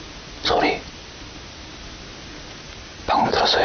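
A man whispering two short hushed phrases, one about half a second in and one near the end, over faint steady background hiss.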